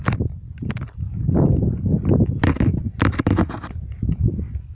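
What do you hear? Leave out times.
Irregular sharp knocks and clicks with a low rumble, the handling noise of a handheld phone being jostled with wind on its microphone.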